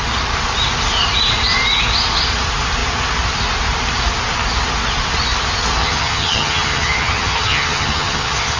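Steady rain falling, an even hiss, with a small bird chirping in two short bouts, the first about a second in and the second about halfway through.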